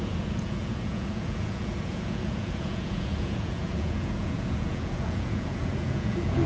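Container freight train rolling across a viaduct at a distance: a steady rumble with a low hum from the passing wagons. A short pitched sound rises over it near the end.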